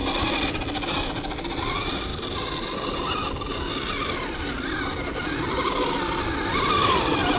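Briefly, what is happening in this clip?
Brushed 540 electric motor and gear drivetrain of a 1/10-scale RC rock crawler whining at crawling speed, its pitch rising and falling with the throttle.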